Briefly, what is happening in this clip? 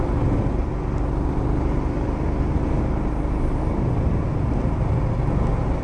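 Royal Enfield motorcycle engine running at a steady cruise on the move, with wind and road noise. The engine note rises and falls slightly now and then.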